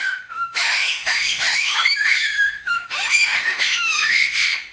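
Red-lored Amazon parrots squawking and chattering loudly over one another in quick, rising and falling calls, pausing briefly about half a second in and again near the end.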